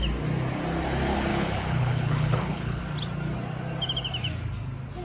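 Caged male sunbird giving short chirps: a quick run of four or five high notes just after the start and again about three and a half seconds in, with a few single higher notes, over a steady low rumble.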